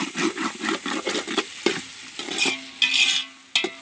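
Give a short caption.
Metal spoon scraping around a metal pot, stirring chicken masala frying in oil, with sizzling underneath.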